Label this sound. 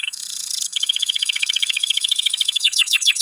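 canary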